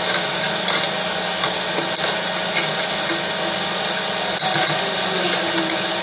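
A few scattered light clicks and taps of plastic parts being handled: a flexible printed-circuit sheet pressed and fitted onto the back of a Fiat 128 instrument-cluster housing. The sharpest click comes about two-thirds of the way through, over a steady low hum.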